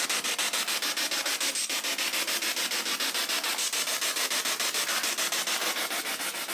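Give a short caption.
Spirit box sweeping the radio band, played through a small portable speaker: a steady hiss of radio static chopped into rapid, even pulses.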